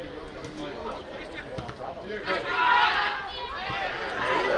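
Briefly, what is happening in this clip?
Voices on a football pitch: scattered calls.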